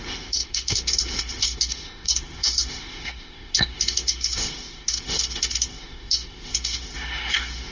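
Typing on a computer keyboard: irregular keystrokes in short runs with brief pauses between them.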